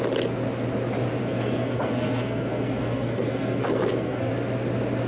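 Steady low machinery hum and room noise of a restaurant buffet, with a few clicks of plastic serving tongs scooping croutons near the start and again about three and a half seconds in.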